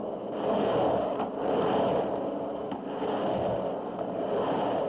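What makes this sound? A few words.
skateboard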